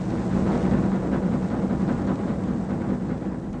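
Marching snare drum playing a steady, unbroken roll.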